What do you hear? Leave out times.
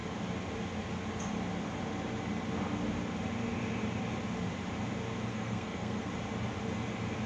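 Cabin of a KRL Commuterline electric train under way.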